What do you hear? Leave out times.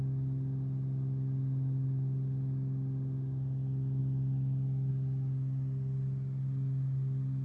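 Cabin drone of a Cessna 402C's twin turbocharged Continental six-cylinder piston engines and propellers in climbing flight: a loud, steady low hum.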